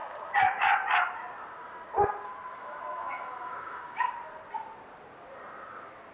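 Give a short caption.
Dogs barking in short separate barks.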